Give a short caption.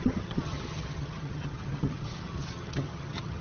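Honey bees buzzing over an open hive, a steady low hum, with a few sharp knocks from the wooden hive parts being handled.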